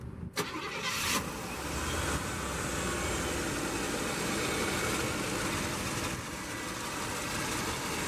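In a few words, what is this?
car engine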